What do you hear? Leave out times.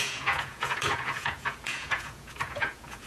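Small plastic clicks, taps and rattles as a plastic HO scale lumber load is handled and set into a plastic model centerbeam flatcar.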